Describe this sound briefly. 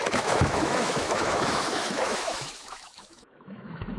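Water splashing and churning hard alongside the hull of a small outrigger fishing boat, in loud surges with two brief lulls.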